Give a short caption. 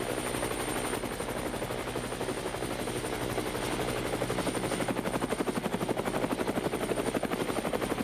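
Helicopter flying steadily: a fast rhythmic rotor chop over a deep drone, with a thin steady high whine above it, easing a little in loudness now and then.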